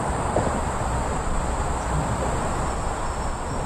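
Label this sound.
insects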